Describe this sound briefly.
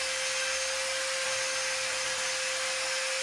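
Corded electric drill running steadily in a wooden jig, turning a flexible shaft to a rotary-tool handpiece.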